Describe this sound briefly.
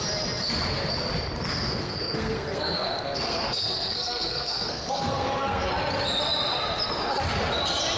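Basketball game play in a large echoing gym: the ball bouncing on the hardwood floor, short high squeaks of shoes on the court, and players calling out.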